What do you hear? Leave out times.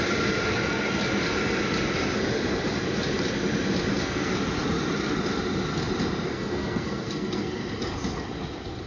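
Škoda EJ675 double-deck electric train approaching and passing on the adjacent track.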